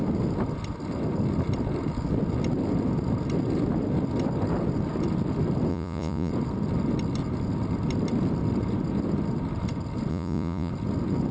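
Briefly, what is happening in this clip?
Wind rumbling and buffeting across a handlebar-mounted GoPro Hero 2's microphone on a moving road bike, a loud, low, unsteady roar mixed with road and tyre vibration through the mount.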